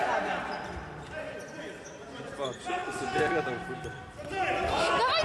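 Football match in a hall: players calling out to each other over the thuds of the ball being kicked and bouncing. Louder, high-pitched shouts come in near the end.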